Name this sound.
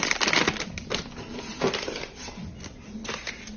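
plastic bag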